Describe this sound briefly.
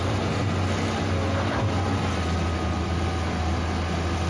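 Komatsu PC150-5 excavator's diesel engine running steadily while it works, its pitch dipping briefly several times, with a few knocks.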